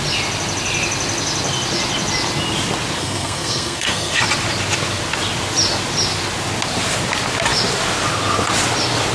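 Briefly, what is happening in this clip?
Birds chirping faintly in the background.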